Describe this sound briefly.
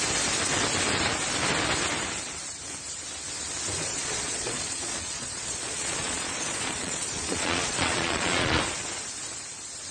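High-pressure steam jetting from a steam cleaner's spray gun.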